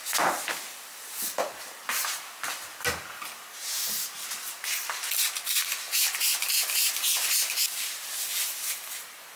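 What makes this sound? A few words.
motor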